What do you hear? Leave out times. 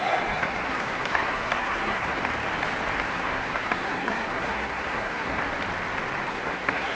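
Large audience applauding steadily, welcoming the orchestra as it walks on stage, with a few short high whistles rising over the clapping.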